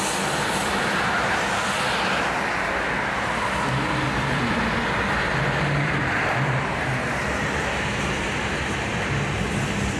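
Road traffic on a multi-lane road: a steady rush of tyres and engines from passing cars, with one vehicle passing louder about two seconds in.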